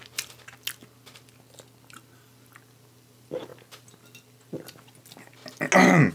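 Close-up mouth sounds of a person chewing pizza, soft wet clicks. After that come a couple of gulps while drinking from a soda can, and a short loud vocal sound about five and a half seconds in, after the drink.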